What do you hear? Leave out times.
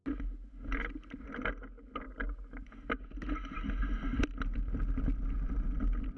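Wind buffeting the camera's microphone beside a shallow, rippling creek, with scattered clicks and knocks.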